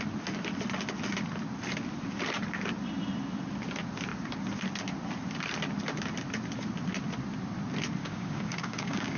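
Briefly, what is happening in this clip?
A miniature schnauzer puppy nosing and chewing at a plastic dog-food bag: irregular crinkles and small clicks over a low steady hum.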